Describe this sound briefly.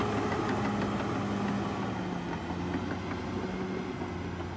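Caterpillar D6R XL bulldozer's diesel engine working hard as the dozer pushes through brush.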